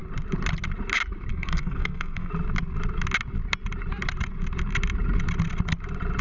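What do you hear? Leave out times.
Wheeled rig rolling fast over a rough dirt trail: a steady rumble with constant rattling clicks.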